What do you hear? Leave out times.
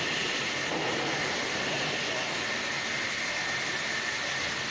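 Steady hum and whine of a hydraulic wheelset press running, with a thin high tone held throughout.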